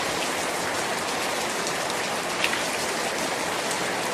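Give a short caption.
Steady rain falling, an even hiss with a few faint drop ticks scattered through it.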